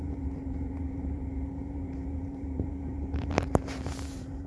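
Steady hum of a Tesla Model 3's climate system running in the cabin, a constant low drone with one steady tone above it. A short rustle and two sharp clicks come a little past three seconds in.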